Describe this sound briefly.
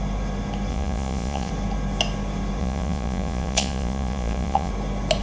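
Steady low hum.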